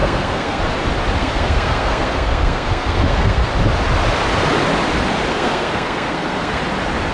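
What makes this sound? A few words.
ocean waves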